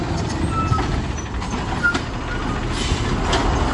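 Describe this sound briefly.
Natural-gas refuse truck with an Amrep automated side-loader at work.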